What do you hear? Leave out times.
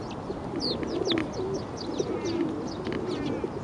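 A flock of feral rock pigeons cooing, a continuous low rolling murmur of many overlapping coos.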